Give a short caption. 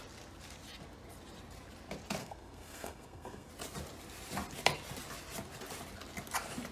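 A cardboard shipping case is cut and torn open by hand, with cardboard scraping and rustling and scattered knocks and clicks.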